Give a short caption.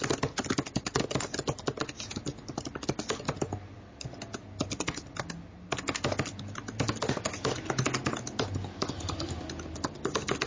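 Typing on a computer keyboard.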